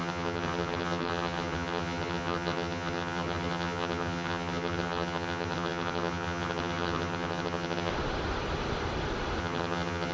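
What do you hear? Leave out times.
Steady cockpit noise of a Cessna Citation Bravo business jet in flight: airflow over the cabin and the hum of its twin Pratt & Whitney Canada PW530A turbofan engines, an even noise that does not change.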